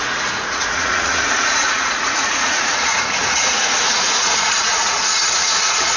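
Steady hiss of rain falling around a shelter, with a low rumble in about the first second and a half.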